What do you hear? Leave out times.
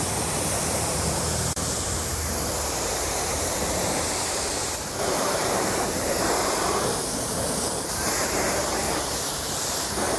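High-pressure water jet from a STARQ QT-30 commercial pressure washer spraying over a car's bodywork.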